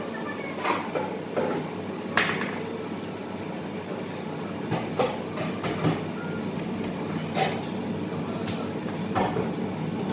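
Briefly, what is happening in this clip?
Steady rumbling hum of kitchen equipment.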